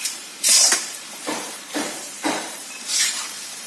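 A spatula scraping and knocking against a wok as noodles are stir-fried and tossed: about six short strokes, roughly one every half second, the loudest about a second in.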